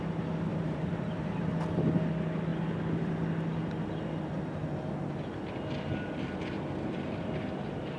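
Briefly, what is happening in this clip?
Freight train with its diesel locomotives running.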